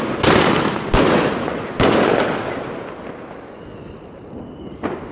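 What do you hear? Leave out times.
Evolution Fireworks 'The Golden Age' 160-shot cake firing.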